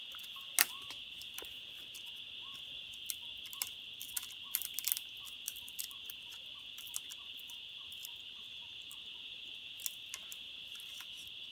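A steady high-pitched insect chorus, with scattered light clicks and one sharp snap about half a second in.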